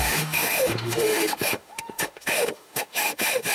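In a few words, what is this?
hacksaw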